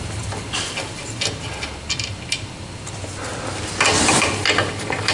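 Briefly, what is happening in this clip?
Hand ratchet clicking as intake manifold bolts are backed out.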